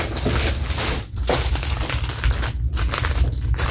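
Packaging crinkling and rustling as hands rummage through a cardboard box and pull out a plastic-wrapped sheet mask, an uneven crackle with two short pauses.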